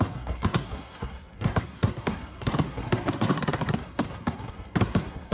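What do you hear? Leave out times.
Aerial fireworks shells bursting in rapid succession.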